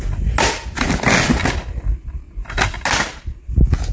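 Plastic DVD and Blu-ray cases clacking against each other as they are picked out of a pile, several sharp clacks with a dull thump near the end.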